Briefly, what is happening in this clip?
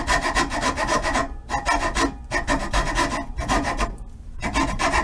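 Fine-toothed hacksaw cutting into a wooden dowel rod clamped in a vise: quick back-and-forth rasping strokes.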